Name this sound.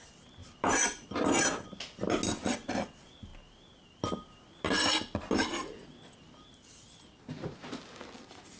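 knife chopping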